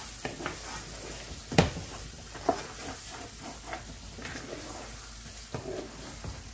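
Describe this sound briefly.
Meat and onions frying and sizzling in oil in a large metal pot while a wooden spoon stirs them, scraping and knocking against the pot many times.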